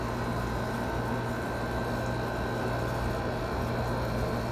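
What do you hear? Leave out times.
Steady background hum and hiss.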